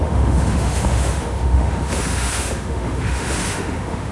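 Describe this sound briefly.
Boat under way at sea: a steady engine rumble and rushing water, with wind buffeting the microphone in gusts.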